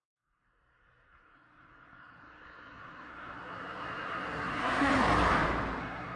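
A vehicle passing close by: a rushing noise with a low rumble that builds steadily for about four seconds, peaks about five seconds in, then fades away.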